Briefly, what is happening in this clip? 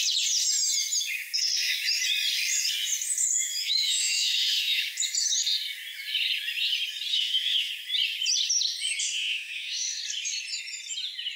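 Small birds chirping.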